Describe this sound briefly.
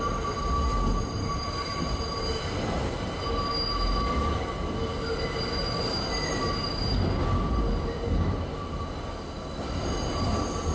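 A New York City Subway 1 train rounding the tight South Ferry loop, heard from inside the car. The wheels rumble steadily, and a high-pitched wheel squeal from the sharp curve swells and fades repeatedly.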